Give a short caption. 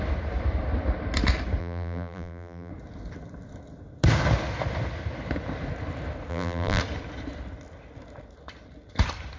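Aerial fireworks display.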